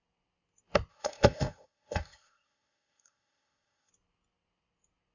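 A cluster of sharp clicks from a computer mouse, spread over about a second and a half.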